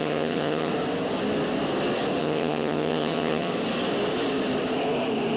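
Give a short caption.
Winged sprint cars' V8 engines running together as a pack around a dirt oval: a loud, steady din of overlapping engines whose pitches waver up and down.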